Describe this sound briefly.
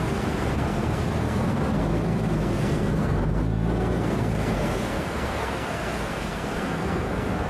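Canal passenger boat's engine running at the pier, a steady low rumble with water churning around the hull.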